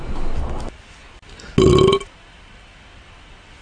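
A person's single short throaty vocal sound, about half a second long with a steady pitch, about halfway through.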